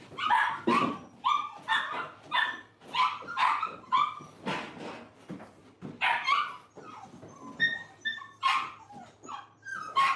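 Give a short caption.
Puppies barking and yipping in play, in several flurries of short, sharp, high barks.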